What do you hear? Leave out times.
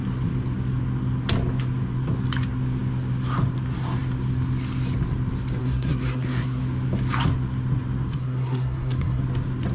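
Knocks and scrapes of a Korean rockfish being handled on a plastic cutting board while it is filleted.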